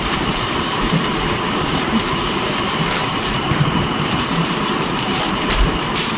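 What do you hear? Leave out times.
Rustling and crackling of artificial Christmas tree branches being handled and spread.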